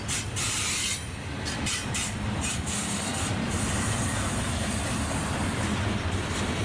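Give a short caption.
Double-stack container well cars of a freight train rolling past, wheels rumbling on the rails.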